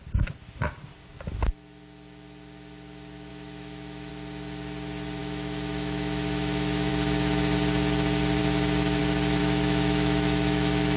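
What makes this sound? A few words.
microphone hum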